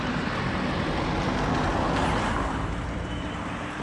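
Road traffic: a car passing, loudest about halfway through, over a low steady engine hum.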